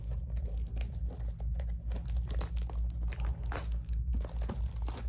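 Clear plastic wrapping on a trading-card box crinkling and tearing as it is unwrapped by hand, in irregular crackles.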